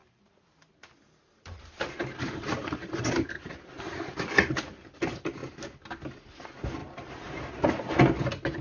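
Cardboard kit box being handled: flaps and inserts rustling, scraping and knocking, starting a little under two seconds in and going on as a busy run of small knocks and rustles.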